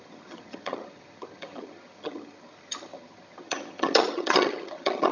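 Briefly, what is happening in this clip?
Small metal clicks and rattles from hydraulic line fittings and a steel bracket of an R171 SLK roof's front lock mechanism being handled.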